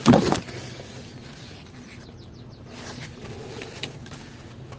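A brief thump about a third of a second in, then a quiet background with a few faint, short high chirps a little before halfway through.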